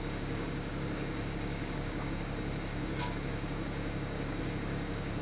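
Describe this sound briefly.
Steady, loud mechanical hum of a running fan or motor, with a handful of light clicks and taps of kitchen utensils scattered through it.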